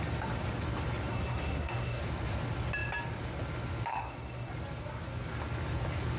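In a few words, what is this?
stirring spoon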